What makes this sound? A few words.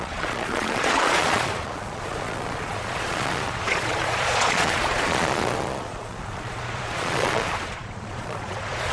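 sea waves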